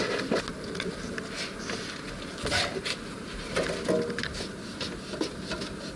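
Scattered light clicks and knocks of pipe fittings and hand tools being handled and fitted onto a water distribution manifold.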